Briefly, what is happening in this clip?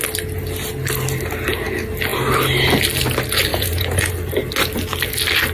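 Close-up eating sounds of biting into and chewing an everything bagel sandwich with egg, cheese and chorizo: scattered small crunches and clicks.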